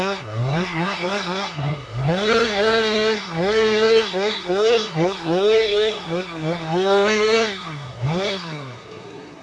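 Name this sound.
chainsaw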